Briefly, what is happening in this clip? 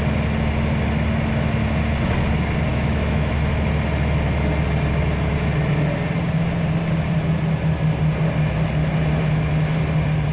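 Scania L94UB single-decker bus's diesel engine running steadily, heard from inside the bus.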